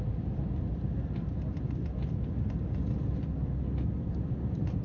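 Steady cabin noise inside an Airbus A321 descending on approach: a low rumble of the engines and airflow over the airframe, with a few faint ticks.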